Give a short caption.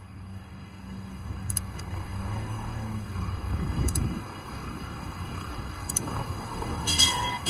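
Diesel engine of a JCB 3DX backhoe loader running.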